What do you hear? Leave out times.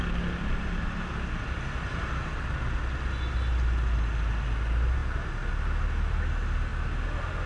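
Street traffic, mostly motorbikes and cars running past in a steady mix of engine noise.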